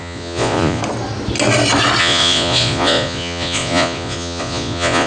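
A steel ladle stirs thin chicken curry gravy in a metal pot: liquid swishing, with a few sharp clinks of the ladle against the pot.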